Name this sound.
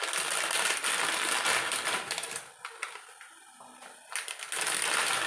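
noodle packet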